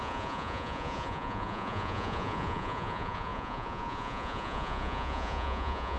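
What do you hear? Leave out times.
Cement mixer truck's diesel engine running steadily at idle, a constant low rumble with a thin steady whine over it.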